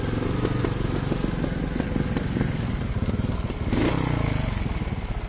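Trials motorcycle engine running at low speed on a rough track, with a brief, louder rev about three and a half seconds in.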